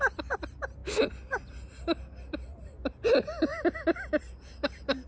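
Two women laughing in short bursts, with breathy gasps between, the laughter picking up again about three seconds in and near the end.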